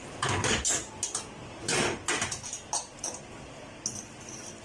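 Metal fork clinking and scraping against a stainless steel frying pan while spaghetti is tossed in it: a quick run of sharp clicks and knocks, thickest in the first couple of seconds, then fewer and fainter.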